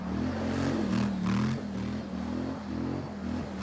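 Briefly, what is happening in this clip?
Polaris Sportsman XP1000 ATV's twin-cylinder engine idling.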